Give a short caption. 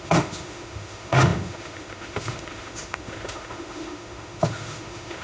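Cleaver chopping raw pork into chunks on a chopping board.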